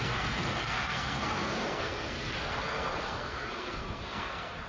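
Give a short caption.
Airbus A320-214's CFM56 turbofan engines on the landing rollout.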